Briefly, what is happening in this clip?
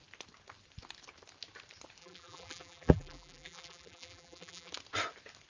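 Scattered knocks and handling sounds on a wooden cabin porch: footsteps on the deck boards and a metal mug set down on a wooden plank.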